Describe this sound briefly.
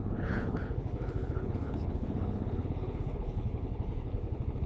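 Motorcycle engine running steadily while riding at road speed, heard close up from the bike.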